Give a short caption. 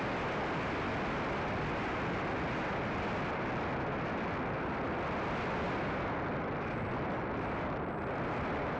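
Loud, steady rush of wind and propeller noise on an onboard camera's microphone riding a flying model T-28.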